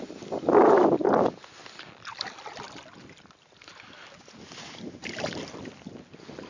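Water splashing in irregular bursts, loudest about half a second in, with a shorter splash near the end.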